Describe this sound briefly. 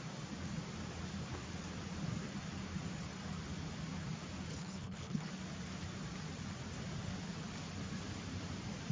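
A steady, high-pitched insect drone holding one unbroken tone, with a low rumble underneath.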